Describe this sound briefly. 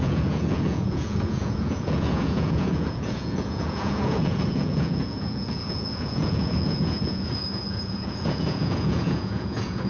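Covered hopper cars of a grain train rolling by.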